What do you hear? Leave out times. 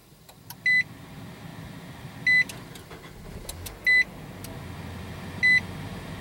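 A run of clicks.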